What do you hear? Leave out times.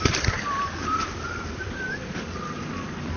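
Forest ambience.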